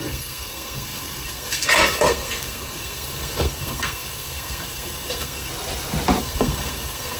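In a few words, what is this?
chopping and frying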